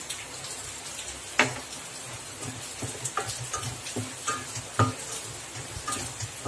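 Wooden spatula stirring a thick onion-tomato masala in a metal pan over a faint sizzle. The spatula knocks against the pan here and there, most sharply about one and a half seconds in and again about five seconds in.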